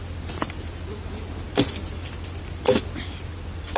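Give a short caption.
Axe chopping into the roots and base of a felled tree.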